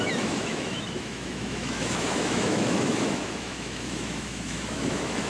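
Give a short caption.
Sea waves washing steadily, with many short bird chirps over them.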